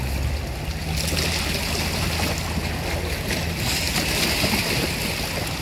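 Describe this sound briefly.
Choppy seawater sloshing and lapping in the shallows, with wind buffeting the microphone.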